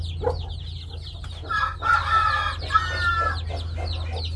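A brood of chicks peeping continuously in quick, high, falling chirps, while the mother hen calls louder twice, about two and three seconds in. A steady low hum runs underneath.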